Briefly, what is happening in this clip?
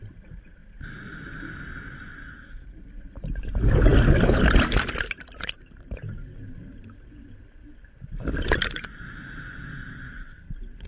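Scuba diver breathing through a regulator, recorded underwater.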